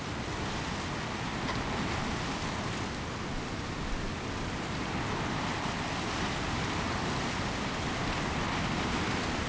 stormy day (force 7) at the monument on the red cliffs, which reminds the battle of warns in 1345
wind blown elder tree
the city, the country & me: june 24, 2013